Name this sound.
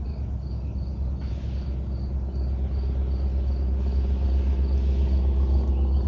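jet airliner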